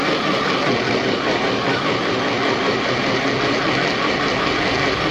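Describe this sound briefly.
Countertop electric blender motor running steadily, blending a jug of spinach, carrot and broccoli with water into a green juice.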